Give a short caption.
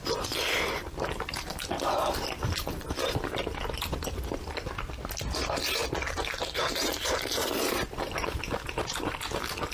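Close-miked eating of a braised sheep head in spicy sauce: chewing and biting, with wet tearing and sticky clicks as the saucy meat is pulled apart by hand. Sharp clicks come many times.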